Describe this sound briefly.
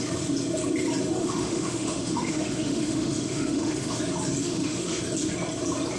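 Steady running, trickling water with scattered small drips and ticks.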